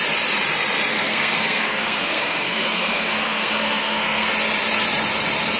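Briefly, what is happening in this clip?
Ergin ER 4200 automatic carpet washing machine running, its 80–120 bar rinse jets spraying water onto a rug on the conveyor with a steady hiss over a steady motor hum.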